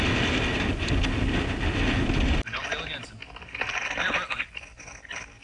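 Wind buffeting the microphone over open water, cut off suddenly under two and a half seconds in, followed by much quieter faint water and kayak sounds.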